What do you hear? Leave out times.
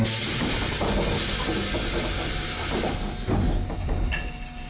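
Keifuku Electric Railroad Mobo 621-type tram car running on its track, wheels rolling and clattering under the cab, heard from inside the rear cab.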